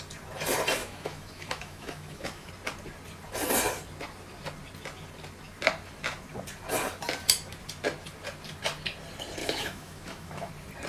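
Close-up eating sounds: two long slurps of noodles from a glass bowl in the first four seconds, then a run of short clicks of chopsticks against the glass, and sipping of broth near the end.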